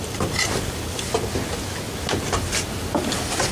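A handful of short, sharp clicks and taps of a fork and tableware on plates at a metal mesh patio table while people eat.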